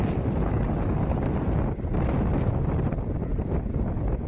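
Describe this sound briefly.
Wind rushing over the microphone with the steady road and engine noise of a car driving along a highway.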